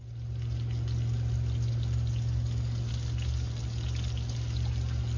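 Gas oven running with a steady low hum and hiss, with faint crackling from stuffed pigeons sizzling as they brown on the tray. It fades in just after the start.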